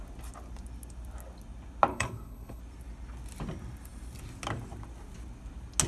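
Wooden spoon stirring thick cheddar cheese sauce in a stainless steel pot, knocking against the pot a handful of times, loudest about one and a half seconds in and again near the end, over a faint low hum.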